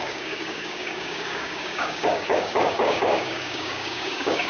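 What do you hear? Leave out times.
Water running and splashing into a garden koi pond: a steady rush that grows slightly louder.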